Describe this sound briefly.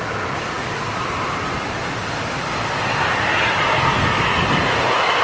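Gulfstream G550's twin Rolls-Royce BR710 turbofans as the jet lands and rolls out.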